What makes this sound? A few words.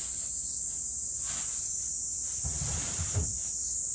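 insects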